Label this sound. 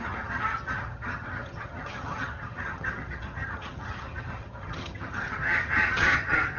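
duck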